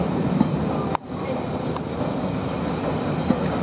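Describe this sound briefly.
Passenger coaches of an arriving train rolling past a platform: a steady rumble of wheels on rail with a few sharp clicks over rail joints.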